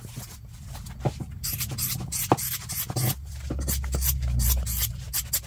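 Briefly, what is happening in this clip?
Scissors snipping off the seam allowance along a sewn seat-upholstery panel: a run of irregular sharp snips. A low rubbing is heard as the panel is handled.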